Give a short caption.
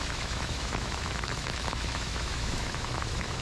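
Heavy rain falling steadily on a pond and grassy bank, a dense, even hiss of drops.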